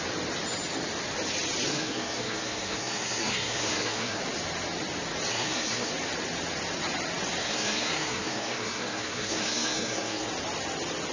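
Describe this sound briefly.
Steady rushing noise of a popping boba production machine running.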